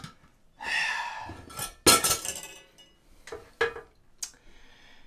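Metal ceiling-fan mounting bracket being handled against the junction box, giving a few sharp clinks and knocks, the loudest a little past one and a half seconds in, with a brief scrape about half a second in.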